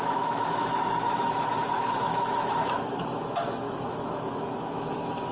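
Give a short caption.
Water running from a faucet as a steady rush.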